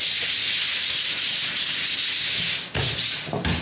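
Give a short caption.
Floured palms rubbing over a sheet of green noodle dough with a steady hiss.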